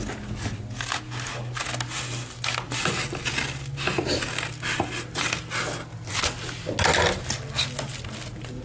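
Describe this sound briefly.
Scissors cutting open a padded paper mailer: a run of crinkling, crackling snips and rustles of the envelope.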